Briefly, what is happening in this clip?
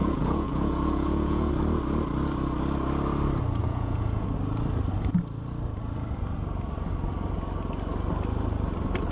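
Dirt bike engine running under way on a trail, its revs rising and falling with the throttle.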